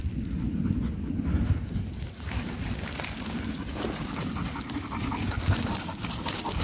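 German Shorthaired Pointer panting as it hunts through dry scrub, with scattered crunches and crackles of steps on twigs and leaf litter over a low rumble.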